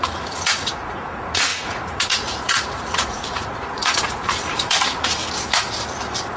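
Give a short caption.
Camera shutter firing again and again.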